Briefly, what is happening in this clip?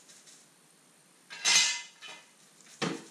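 Metal clanking and scraping from a steel exhaust side pipe being forced onto the header collector, in four separate knocks.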